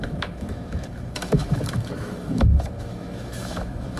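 Scattered clicks and light knocks of a man settling in at a table, as he sits down and handles things on it, with one heavier low thump a little past halfway.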